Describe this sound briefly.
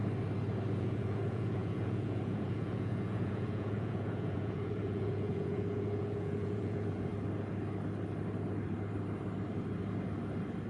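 Boeing 777-300 airliner's jet engines running at taxi power.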